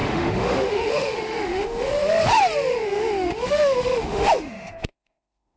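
Quadcopter's Racerstar BR2205 2600KV brushless motors whining in flight, the pitch rising and falling constantly with the throttle, as picked up by the Runcam 3's onboard microphone. Near the end it jumps sharply in pitch, then drops away and cuts off with a click about five seconds in.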